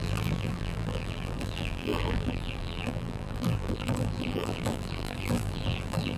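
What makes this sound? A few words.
hand tool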